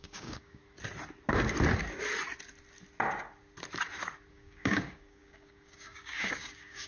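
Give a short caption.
Cardboard box and paper packaging being handled and opened: a knife cutting the box's seal.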